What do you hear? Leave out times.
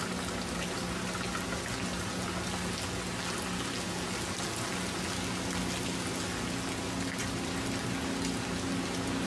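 Steady rain pattering and dripping, with a constant low hum underneath.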